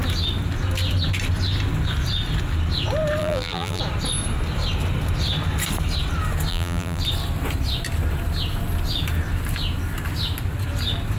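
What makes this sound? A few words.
bird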